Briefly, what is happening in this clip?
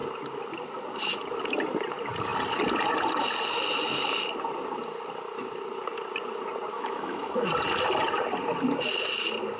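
Scuba diver breathing through a regulator underwater.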